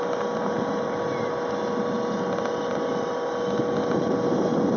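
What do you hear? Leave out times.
Jet engines of a twin-engine UPS cargo jet on landing approach.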